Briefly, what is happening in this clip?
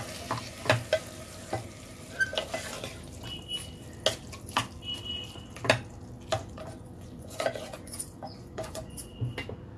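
Wooden spatula stirring and scraping raw mutton around a pressure cooker pot.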